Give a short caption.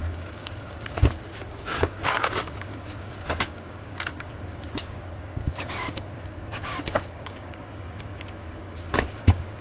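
Irregular clicks, clacks and scrapes of a Makita DTW281 cordless impact wrench's housing and small parts being handled and fitted together on a steel workbench, a few sharper knocks among them, over a low steady hum.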